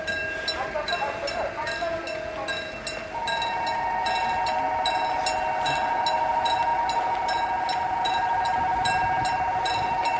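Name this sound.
crossing bell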